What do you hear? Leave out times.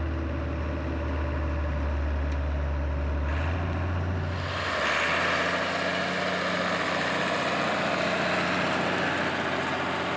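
Allis-Chalmers 200's turbocharged six-cylinder 301 cu in diesel running under load, heard from the operator's seat while pulling a tandem disk.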